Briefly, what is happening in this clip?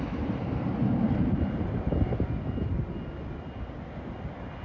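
NSW TrainLink XPT carriages rolling past a level crossing, wheels rumbling on the rails, with the crossing bell ringing faintly and evenly.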